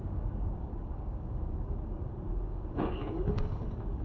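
Steady road and engine rumble of a moving car, heard from inside the cabin. About three seconds in there is a short sound that slides in pitch, followed by a sharp click.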